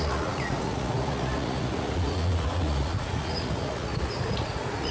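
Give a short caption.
Birds calling outdoors: many short, high chirps repeating, with a few short falling calls, over a steady low rumble.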